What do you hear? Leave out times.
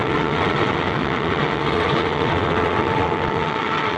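High-reach demolition excavator running steadily, its engine and hydraulics giving a constant whine over a dense mechanical noise.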